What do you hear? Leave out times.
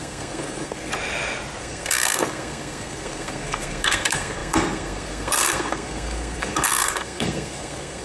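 Hand tools working metal hardware on a main rotor blade during assembly: irregular sharp clicks and short rasping strokes, like a ratchet being worked.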